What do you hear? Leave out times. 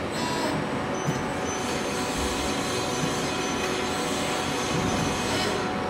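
Press brake running while it bends a steel sheet: a steady machine hum.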